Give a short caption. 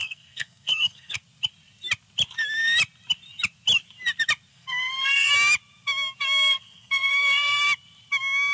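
Bald eagle squee calls.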